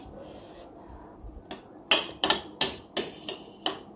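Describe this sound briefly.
A metal spoon and chopsticks clinking and scraping against a metal plate while trying to pick up a boiled egg.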